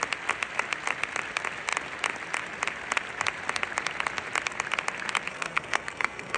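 A small group applauding, with the individual hand claps distinct and keeping up steadily.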